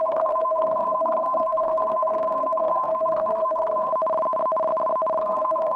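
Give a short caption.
Japanese Emergency Warning Broadcast (緊急警報放送) signal: a harsh two-tone warble that switches rapidly between a lower and a higher tone.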